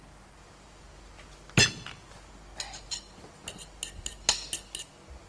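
A fork clinking and scraping on a china plate in a run of short, sharp clicks, with one louder knock about one and a half seconds in.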